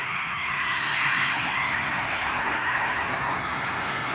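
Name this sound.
car tailgate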